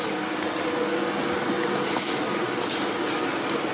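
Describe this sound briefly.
Steady hum of a Class 390 Pendolino electric train standing at a station platform, with scattered short clicks and clinks over it.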